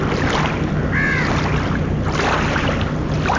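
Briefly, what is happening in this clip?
Crows cawing: a few scattered caws.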